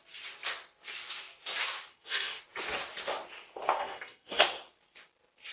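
A run of short rustling, scuffing noises close to the microphone, about two a second, as a person moves up to a doorbell camera, with one sharp knock a little over four and a half seconds in.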